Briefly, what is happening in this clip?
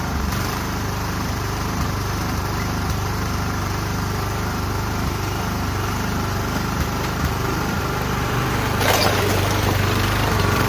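Ariens Zoom 1840 zero-turn mower's 18 hp Kohler engine running steadily.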